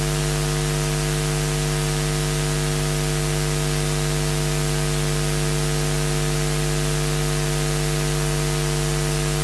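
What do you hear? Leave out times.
Steady electrical mains hum with many evenly spaced overtones and a layer of hiss, from the audio feed while the microphone is switched off.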